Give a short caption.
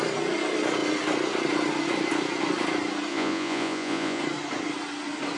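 An engine drone, steady.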